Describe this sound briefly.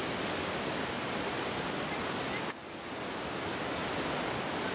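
Steady rush of a waterfall and jungle stream.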